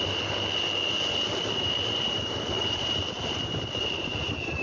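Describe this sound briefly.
Steady engine and road noise inside a bus driving along a rough dirt mountain road.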